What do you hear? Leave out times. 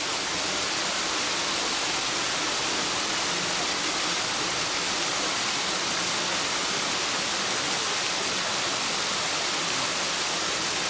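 Water rushing steadily through a river lock's sluices.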